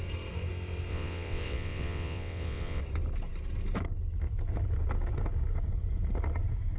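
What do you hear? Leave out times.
Ford F250 Super Duty's gasoline V10 engine revving up and running hard under acceleration, heard from inside the cab.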